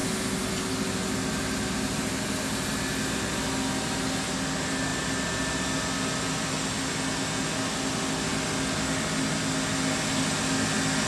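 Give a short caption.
Mobile crane's diesel engine idling steadily.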